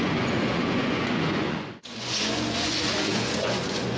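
Street traffic at a busy city intersection: a steady rush of vehicle noise. It cuts off suddenly about halfway through, and a steady low hum follows.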